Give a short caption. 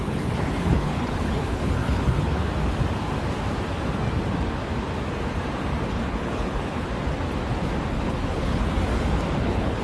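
City street ambience: a steady low hum of traffic on a busy Manhattan street, with wind buffeting the microphone.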